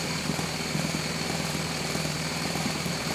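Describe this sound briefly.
Electric starter motor cranking a model four-stroke glow engine over, a steady high whine with the engine's rapid chuffing beneath it. This is a starting attempt: the engine is drawing fuel but is not yet running on its own.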